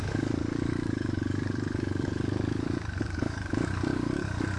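A dirt bike engine running under throttle as the bike is ridden, a fast steady pulsing note. The note falls back about three seconds in and picks up briefly again near the end.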